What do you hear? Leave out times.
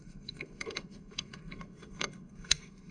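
Light clicks and taps of a small bronze cylinder head and a steel parallel bar being handled against the jaws of a lathe's three-jaw chuck, irregular.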